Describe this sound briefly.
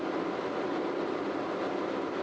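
Steady road and tyre noise of a car driving at highway speed, heard from inside the cabin as an even, unbroken drone.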